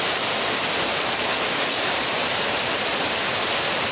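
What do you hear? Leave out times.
Heavy rain falling steadily, splashing on the top of a concrete wall and a spiked iron fence: a dense, even rush of drops with no letup.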